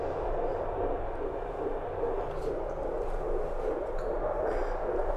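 Fetal Doppler heart monitor relaying an unborn baby's heartbeat over a low hum.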